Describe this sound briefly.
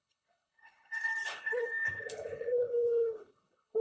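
A puter pelung (Barbary dove) cooing in drawn-out, steady coos.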